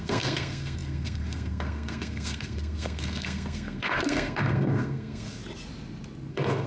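A few knocks and thuds, about four in all, with the loudest pair near the middle and a single sharp one near the end, over a faint low hum.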